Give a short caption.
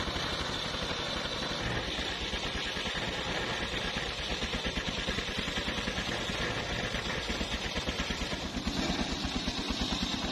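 Homemade circular sawmill ripping a teak log: the blade cuts steadily through the wood over the fast, even thumping of the single-cylinder diesel engine that drives it.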